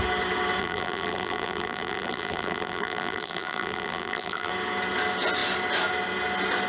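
Electric stand mixer running steadily, its whisk beating cream in a stainless steel bowl that is almost whipped. From about two seconds in, a string of sharp clicks and clatters sounds over the motor.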